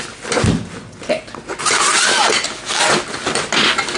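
A black nylon carrying case rustling as hands move it about in a cardboard box, in a few short spells, the loudest about two seconds in and again near the end.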